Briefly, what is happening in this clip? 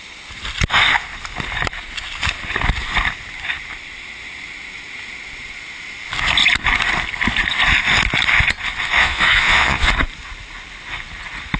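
Surf washing onto a sandy beach.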